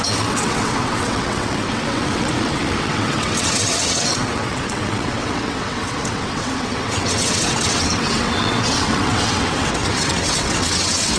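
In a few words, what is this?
sewing machine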